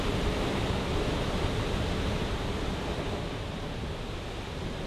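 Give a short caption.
Large waterfall in full flood, swollen by heavy overnight rain.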